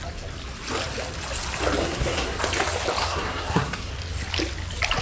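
A hooked bass splashing at the water's surface as it is reeled in and lifted out, with water trickling and dripping, over a steady low hum.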